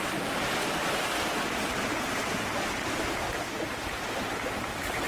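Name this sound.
ocean waves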